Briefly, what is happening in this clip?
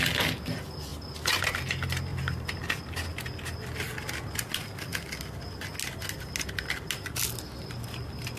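Sheets of sandpaper being handled, creased and fitted onto a plastic hand sanding block.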